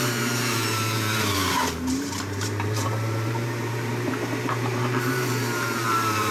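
Electric centrifugal juicer running as fruit is pushed down its feed chute with the plastic pusher. The motor's whine drops in pitch as it bogs down under the load, about one and a half seconds in and again near the end. The juicer is clogged with mango pulp, which she thinks has gunked up the works.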